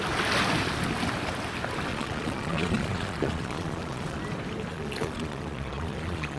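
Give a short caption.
Calm sea water lapping and washing against the rocks of a breakwater, with wind rumbling on the microphone.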